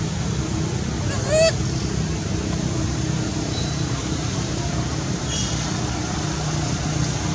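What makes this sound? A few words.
motor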